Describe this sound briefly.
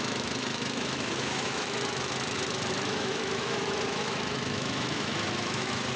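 Lifted off-road riding lawn mower's small engine running steadily as the mower crawls over rough ground.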